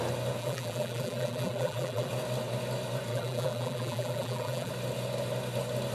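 Radical SR8LM race car's V8, built from two Suzuki Hayabusa engines, idling steadily with no revs.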